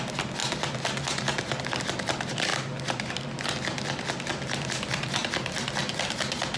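A deck of tarot cards being shuffled hand to hand: a quick, irregular run of soft flicks and clicks as the cards slide off the deck and drop onto each other.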